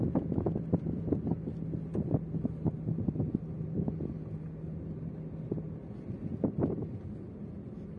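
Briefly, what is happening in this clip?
A car driving along a road, its engine and road noise a steady hum.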